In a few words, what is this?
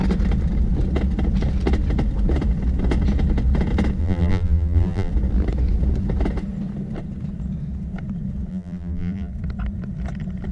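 toboggan sled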